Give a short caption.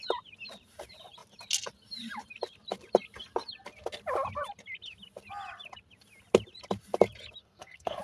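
Young francolin (teetar) chicks calling with many short, high chirps, over sharp clicks and rustling from pecking and scratching in gravel.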